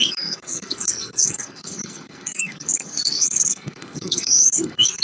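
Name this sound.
songbird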